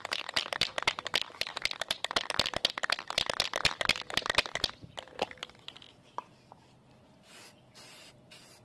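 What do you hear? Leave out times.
Aerosol spray-paint can shaken hard.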